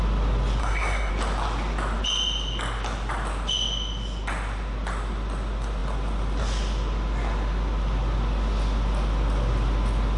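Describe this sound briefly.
A table tennis ball clicking off bats and table in short rallies, in several groups of quick sharp hits, over a steady low hum.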